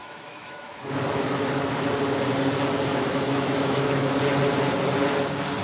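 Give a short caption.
Turboprop engines of a carrier aircraft running on the flight deck: a steady propeller drone under a high turbine whine.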